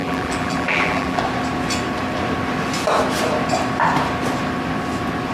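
Measuring cups clattering as they are handled and set down on a kitchen counter: four sharp knocks, a second or two apart, over a steady room hum.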